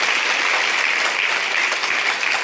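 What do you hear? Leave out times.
Audience applauding: dense, steady clapping that slowly fades.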